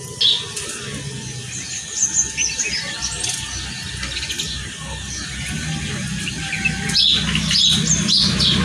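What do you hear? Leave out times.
Green chillies being sliced on a vili, an upright floor blade, with the cut pieces dropping into a steel wok in a string of short, sharp clicks.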